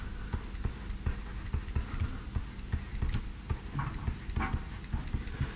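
Stylus tapping and scraping on a tablet screen as words are handwritten: a quick, irregular run of light clicks, several a second.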